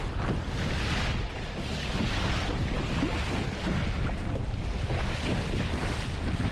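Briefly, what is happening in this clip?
Wind buffeting the microphone with a steady low rumble, over water rushing and splashing along the hull of a heeled Flying Dutchman dinghy under sail, the hiss coming in uneven surges.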